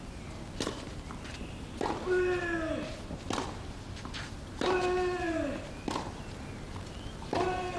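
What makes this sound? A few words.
tennis rally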